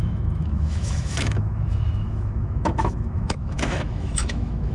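A metal wrench clinking and clicking against the bottom bolt of a car's thermostat housing as the bolt is worked loose: a few separate sharp clicks over a steady low hum.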